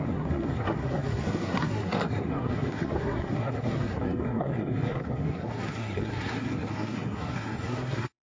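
Wind buffeting the microphone over the steady running and road noise of a vehicle climbing a hill road, with two brief knocks about one and a half seconds in. The sound cuts off abruptly near the end.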